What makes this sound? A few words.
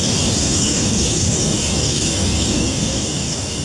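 insects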